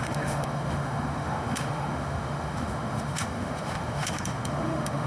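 A handful of faint, scattered clicks of small metal clutch parts being handled, over a low steady hum.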